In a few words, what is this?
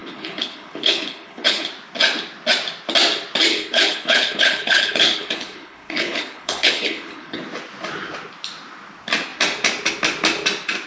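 knife scraping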